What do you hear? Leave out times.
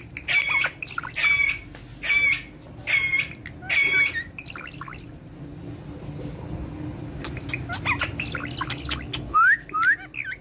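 Indian ringneck parakeet calling.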